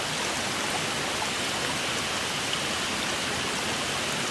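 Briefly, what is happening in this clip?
Steady rush of running water from a forest stream, with a few faint clicks.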